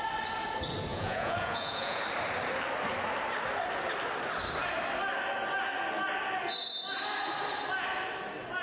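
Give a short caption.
Basketball game sounds in an echoing gym: a ball bouncing on the court amid many overlapping voices of players and spectators.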